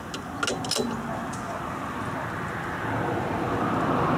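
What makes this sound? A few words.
rifle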